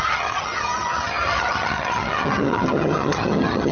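An arena crowd chattering and shouting. From about two and a half seconds in comes a quick run of heavy thuds, wrestlers' boots pounding the ring canvas.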